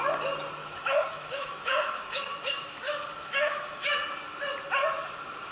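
Beagles barking on a rabbit chase: short, repeated yips, a couple a second and sometimes overlapping, from hounds working the scent trail.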